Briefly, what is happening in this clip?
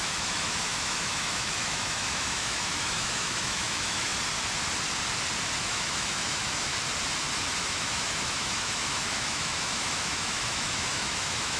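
Geyser vent jetting steam with a steady, deafening hiss.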